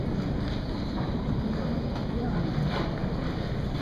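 Steady room noise of an auditorium with faint murmur and rustling from the audience and seated players, and a couple of faint clicks; the band is not playing.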